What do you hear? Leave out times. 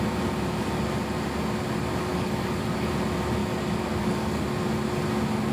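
Single-engine Cessna's piston engine and propeller running steadily in cruise flight, a constant drone with a few steady tones and no change in pitch.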